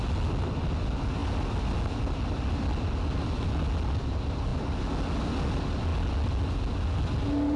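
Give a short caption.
Yamaha MT-07 parallel-twin motorcycle engine running under way, mostly buried in loud wind rush over the microphone.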